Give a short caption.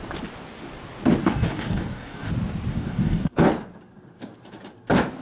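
Door being handled and opened.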